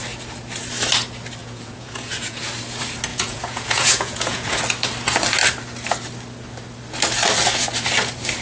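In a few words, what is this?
paper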